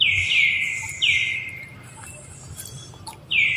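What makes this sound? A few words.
animal call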